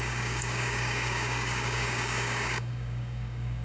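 Steady low hum with a background hiss; the hiss cuts off suddenly near the end, leaving only the hum.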